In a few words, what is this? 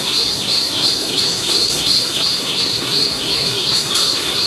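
chirping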